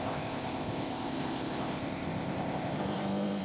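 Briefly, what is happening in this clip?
Pro street diesel pickup's engine running hard under load as it pulls a weight-transfer sled.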